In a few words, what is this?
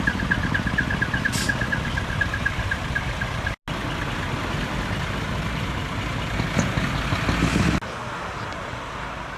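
truck engine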